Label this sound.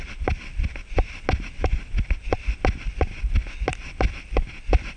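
footsteps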